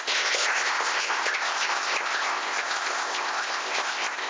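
Audience applauding: dense, steady clapping that swells up within the first half second and carries on evenly.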